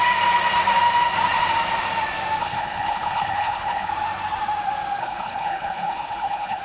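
Loaded dump truck pulling away up a slippery dirt road, its drivetrain giving a steady whine that slowly falls in pitch and fades as it moves off.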